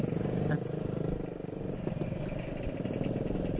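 Motorcycle engine running steadily at low revs while crawling in heavy traffic, with other motorbikes and scooters running close by.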